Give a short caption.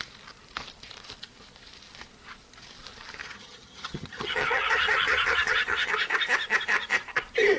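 A person eating close to a microphone: many small clicks and smacks of chewing and handling food.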